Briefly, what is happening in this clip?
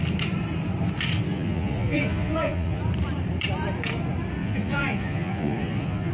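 Rattan Arnis sticks clacking against each other in a partner striking drill.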